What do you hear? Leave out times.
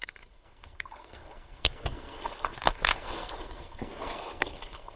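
Rustling, cracking and sloshing of someone pushing through dry cattails and reeds in water, with many small clicks and snaps.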